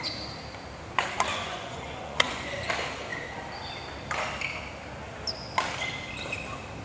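Badminton rally: several sharp cracks of rackets striking the shuttlecock, a second or two apart, the loudest about two seconds in, with short shoe squeaks on the court floor. The hits carry a hall echo.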